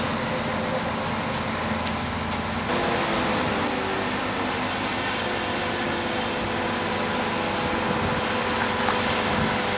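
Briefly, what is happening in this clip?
Large 400-tonne mobile crane's diesel engine running steadily under load as it lifts a bridge girder, a constant droning hum.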